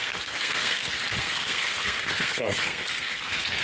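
Maize leaves and stalks rustling and crackling as they brush past while someone walks through a dense cornfield, with a brief vocal sound about two and a half seconds in.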